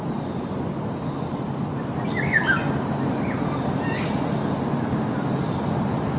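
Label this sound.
laughingthrush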